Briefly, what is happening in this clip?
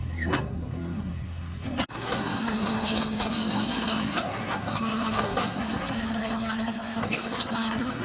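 Heavy diesel earthmoving machinery running steadily under load, with metallic rattling over the engine note.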